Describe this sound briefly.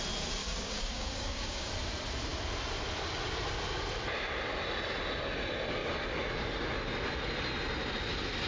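Boeing C-17 Globemaster III's four turbofan jet engines on landing approach, a loud steady jet rumble as the aircraft flies low overhead.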